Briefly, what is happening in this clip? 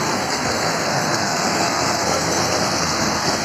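Flash-flood water rushing steadily through a channel, an even, continuous wash of noise.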